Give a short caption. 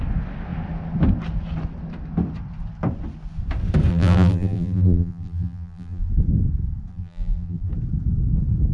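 A heavy maple log being levered and rolled off a pickup's tailgate onto wooden log skids: repeated loud wooden knocks and thuds with scraping and clatter between.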